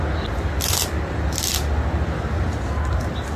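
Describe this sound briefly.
About five short, crisp clicks and crunches at uneven intervals.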